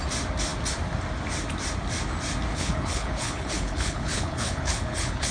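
Hand-held spray bottle squirting a gentle wash over a freshly transplanted scalp after a hair transplant: a rapid run of short hisses, about five a second, over a steady low room hum.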